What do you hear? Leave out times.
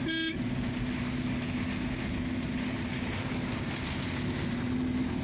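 Heavy rain and a vehicle's engine running steadily, heard from inside the moving vehicle.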